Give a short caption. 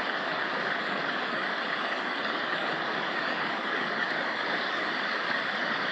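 A shallow mountain creek running over rocks, a steady, even flowing-water sound.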